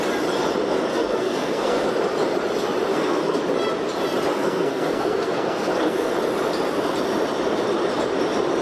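A loud, steady rumble of an elevated subway train running along the steel structure overhead.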